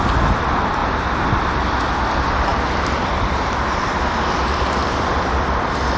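Steady outdoor noise: wind rumbling on the microphone over an even hiss of distant road traffic.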